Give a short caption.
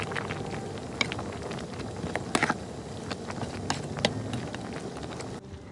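Pot of coconut-milk catfish soup bubbling on the stove, a steady hiss with scattered sharp pops and crackles.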